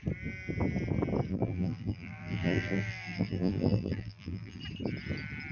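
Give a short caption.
A flock of sheep and goats bleating.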